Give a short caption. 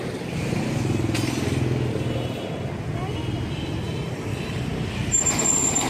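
City street traffic: engines of passing vehicles and motorbikes running steadily.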